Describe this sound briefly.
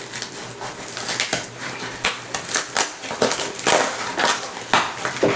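Plastic packaging being handled and picked open: irregular crinkling and crackling with sharp clicks and snaps scattered throughout, a few of them louder.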